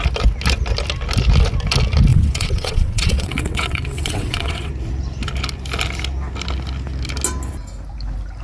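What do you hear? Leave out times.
Water splashing and dripping in a steel bowl as lumps of white bait are dipped in it, amid many small irregular clicks and knocks of handling.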